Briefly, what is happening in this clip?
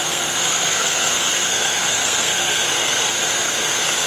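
2015 Cummins ISX15 six-cylinder diesel engine idling steadily on a test stand, its speed unchanging.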